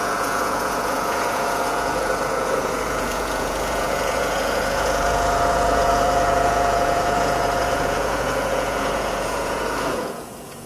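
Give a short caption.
Richpeace computerized template sewing machine stitching at high speed, a steady dense mechanical running sound.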